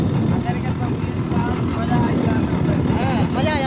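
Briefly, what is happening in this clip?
Motorcycle engine running at a steady road speed while riding, with road noise under it and voices calling out over it now and then.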